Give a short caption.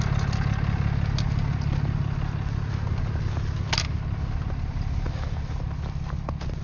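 Ram 3500 pickup's engine idling steadily under everything.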